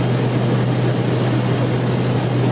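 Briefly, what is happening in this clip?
Steady roar of airflow and engines inside a KC-10 tanker's boom operator station in flight.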